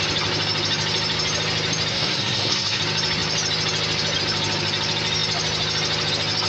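Truck-mounted crane's diesel engine running steadily under lifting load, a constant rattly drone.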